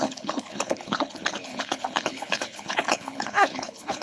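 Newborn puppy giving one short, high squeak about three and a half seconds in, over a run of rapid small clicks.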